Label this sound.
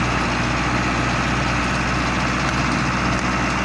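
tractor engine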